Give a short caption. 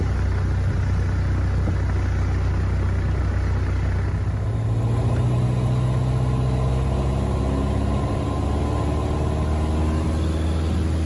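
Light aircraft's engine and propeller, a loud steady drone heard from inside the cabin.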